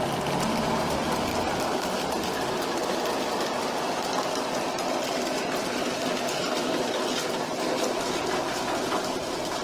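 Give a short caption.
N gauge model train, a model J39 steam locomotive hauling a long rake of vans, running along the layout track: a steady whirr from the small motor with a fine rattle of the wheels over the rails.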